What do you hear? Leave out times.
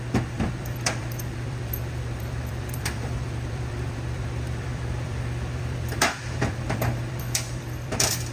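Steady low hum under a few scattered light clicks and knocks of tools and a bolt being handled.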